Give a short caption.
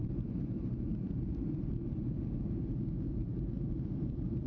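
Steady low rumble of a jet airliner's cabin in flight, starting abruptly a moment in and holding unchanged.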